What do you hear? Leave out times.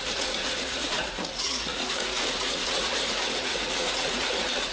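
Wire balloon whisk beating beer batter in a stainless steel bowl: a fast, continuous scraping and clinking of the wires against the metal, growing gradually louder.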